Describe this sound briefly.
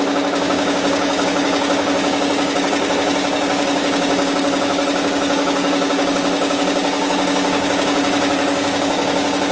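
A Barudan multi-needle embroidery machine is running at a steady pace, stitching lettering onto a cap, with a constant mechanical hum and rapid needle strokes.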